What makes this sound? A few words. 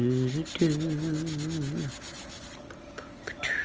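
singing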